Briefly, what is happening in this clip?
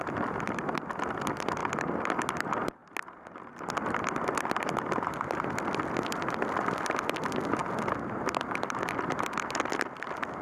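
Heavy rain: a steady rush of downpour and wet-road noise, with many sharp raindrop hits on the bike-mounted camera's housing.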